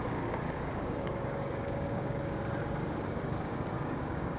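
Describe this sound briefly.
Motor scooter riding on a city road: engine hum with wind noise on the microphone, the engine note dropping and the sound slowly fading as the scooter slows.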